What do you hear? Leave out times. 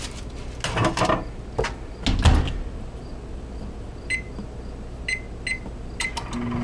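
Over-the-range microwave oven being started: several clunks and clicks as its door is handled and shut.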